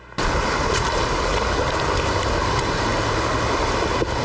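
Rushing water of a woodland stream and waterfall pouring over rocks: a loud, steady roar that cuts in suddenly about half a second in.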